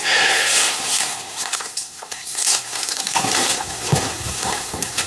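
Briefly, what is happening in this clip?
Paper sheets rustling softly as they are leafed through, with a few light clicks and knocks of handling.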